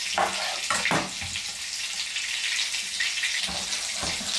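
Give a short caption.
Breaded portobello mushrooms frying in vegetable oil in a pan: a steady sizzle, with a few short knocks scattered through it.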